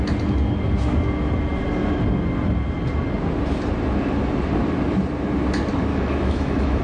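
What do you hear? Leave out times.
Metro train running, heard from inside the carriage: a steady low rumble and hum with an occasional click from the rails.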